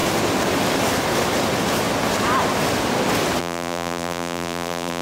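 Steady outdoor forest ambience: an even background rush with no clear single source. One short high chirp comes a little under two and a half seconds in.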